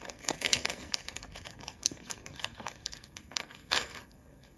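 Small resealable plastic bag crinkling as it is handled and opened, a run of faint crackles with the loudest one about four seconds in.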